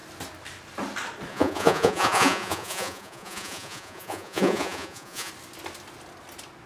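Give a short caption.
A cardboard shoe box being opened and unpacked by hand: the lid slid off and set down, and the plastic wrapping inside rustling, in irregular scrapes and knocks.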